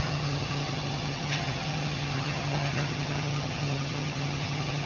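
Boom truck's diesel engine running at a steady idle, a constant low hum, while it holds a steel roof truss being set in place.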